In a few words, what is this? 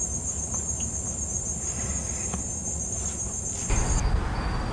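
cricket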